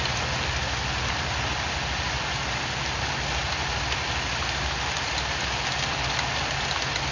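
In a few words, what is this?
rain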